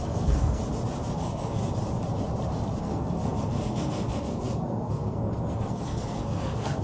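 Gloved fingers rubbing and smearing wet acrylic paint across a stretched canvas, a steady scrubbing rub, with a soft low bump just under half a second in.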